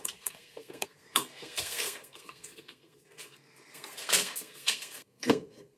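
Bathroom cabinet shelf being taken out and reset higher: a scattered run of knocks, clicks and scraping as it is shifted in the cabinet, with a sharper knock near the end.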